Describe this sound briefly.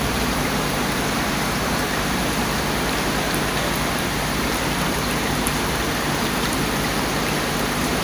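Saltwater aquarium water running and bubbling steadily, with a low steady hum underneath.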